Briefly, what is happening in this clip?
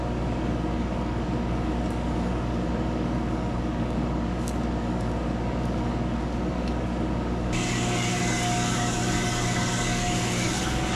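Mini excavator running with a hydraulic brush-cutter mulching head, a steady machine drone.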